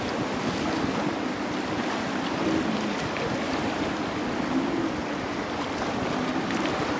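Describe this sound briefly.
Surf crashing and wind buffeting the microphone, under the faint hum of a distant outboard motor that rises and falls in pitch as the throttle changes.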